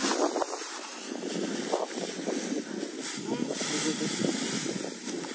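Dry rice straw rustling and crackling in irregular bursts as hands push through it and grab at it.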